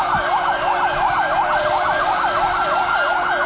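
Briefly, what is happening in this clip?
Several emergency-vehicle sirens sounding at once.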